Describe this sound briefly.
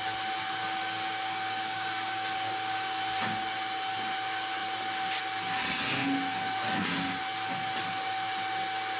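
Steady hum and hiss of an electric fan running, with a constant whine.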